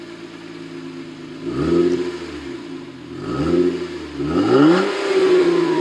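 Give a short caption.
Jeep Wrangler JK's 3.6-litre V6 through a Flowmaster Force II axle-back exhaust with an 80 Series muffler and dual tailpipes, idling steadily.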